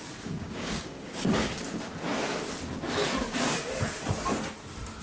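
Cardboard box of a Tesla Wall Connector being opened by hand: the lid and flaps scrape and rustle, with one loud knock about a second in.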